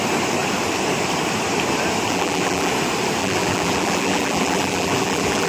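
Fast-flowing stream water rushing steadily over rocks.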